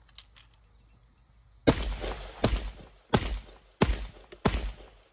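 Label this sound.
shotgun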